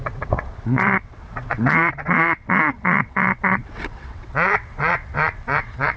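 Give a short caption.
Mallard quacking.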